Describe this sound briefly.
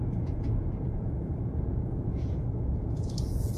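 Steady low rumble of a car's engine and tyres heard inside the cabin while driving slowly, with a few brief hisses and faint clicks along the way.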